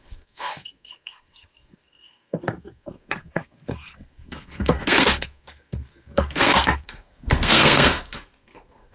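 Cordless brad nailer firing three times, about a second and a half apart, driving brads into the glued joints of a hardwood chair frame. Before the shots come a few light knocks of the wooden frame being handled on the bench.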